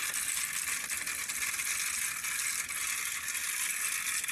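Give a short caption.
Small USB-powered handheld grinder. After a few handling clicks.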